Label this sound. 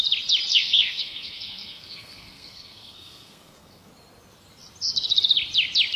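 bird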